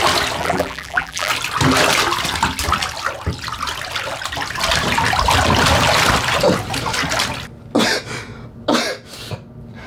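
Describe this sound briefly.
Bathtub water splashing and churning as a person thrashes while being held under.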